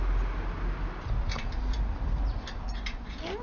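Steady low rumble of city street traffic, with a few light metallic clicks in the second half from a spanner being fitted to a bicycle's rear axle nut.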